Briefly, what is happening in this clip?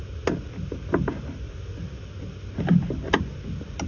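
Scattered knocks, clicks and clatter of parts and tools being handled during heater-core disassembly, over a steady low rumble.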